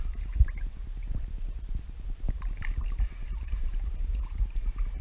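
Pool water lapping and sloshing right at the microphone, over a steady low rumble.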